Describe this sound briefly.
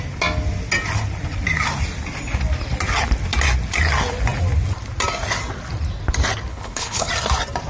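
Boiled bottle gourd greens tipped into a steel karahi of frying mustard-spice paste and stirred in with a spatula: irregular scrapes and clicks of the spatula against the steel pan over a light sizzle.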